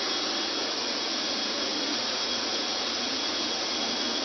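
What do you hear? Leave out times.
Loud, steady machinery noise of a ship's engine room: a constant roar with a thin, steady high whine over it.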